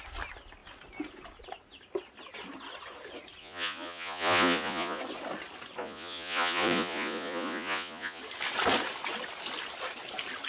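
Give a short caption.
Water splashing and sloshing at a large earthenware water jar as it is scooped and poured during bathing and a shirt is dunked and wrung in it, in irregular splashes.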